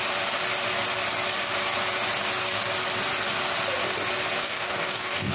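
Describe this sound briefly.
Diced carrot and capsicum sizzling in hot oil in a non-stick frying pan, stirred with a wooden spatula that knocks against the pan a few times.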